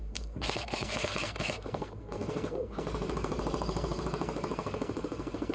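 Airsoft electric rifle firing on full auto as a rapid rattle: a single shot, a short burst about half a second in, then one long, even burst of about three and a half seconds starting about two seconds in, and another burst at the very end.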